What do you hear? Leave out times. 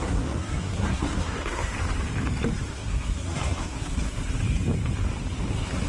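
Wind noise on an action camera's microphone while a mountain bike rides fast down a dirt trail. Tyre roll is mixed in, along with frequent short knocks and rattles as the bike goes over roots and bumps.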